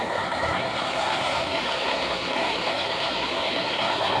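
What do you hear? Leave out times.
Motor whaleboat's engine running steadily while under way.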